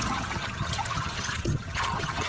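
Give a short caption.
Muddy ditch water trickling and flowing through a culvert as it is cleared of trash. A few short, sharp noises come from debris being handled.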